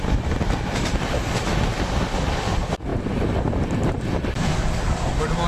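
Moving Indian Railways passenger train heard from an open coach window: a steady rumble of wheels on the track with wind rushing onto the microphone. The sound breaks off for an instant about two and a half seconds in, then carries on.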